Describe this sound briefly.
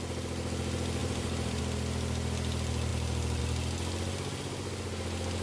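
1998 Dodge Dakota engine running with its serpentine belt and accessory pulleys turning, freshly fitted with a new water pump and being run to check that the belt runs true.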